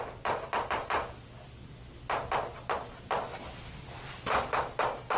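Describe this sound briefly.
Chalk writing on a blackboard: bursts of quick sharp taps and clicks as each symbol is written, separated by short pauses.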